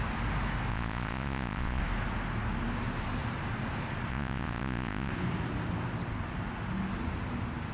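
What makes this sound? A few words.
cricket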